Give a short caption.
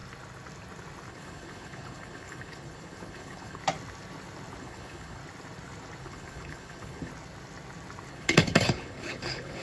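Small-fish curry boiling in a pan: a steady bubbling hiss. A few sharp clinks of the glass lid against the pan.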